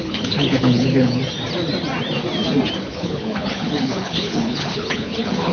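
Small birds chirping in quick rising and falling calls over a low murmur of voices, with a few light clinks of serving spoons against steel alms bowls.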